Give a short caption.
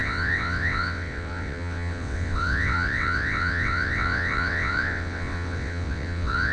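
Building security alarm sounding.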